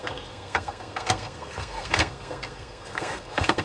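Irregular clicks and knocks of small plastic and metal parts being handled and pressed into place inside a Philips 2-in-1 radio cassette recorder, as its tuning gang is fitted.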